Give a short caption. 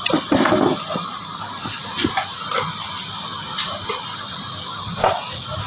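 Date and tamarind chutney simmering in a pan.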